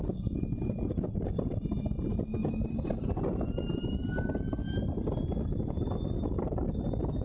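Allard J2 racing car's V8 engine pulling hard under acceleration, its pitch rising over several seconds, under heavy wind buffeting on the open cockpit's microphone.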